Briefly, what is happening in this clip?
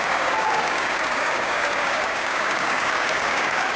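A large audience applauding steadily.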